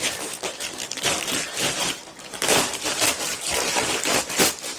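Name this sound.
plastic wrap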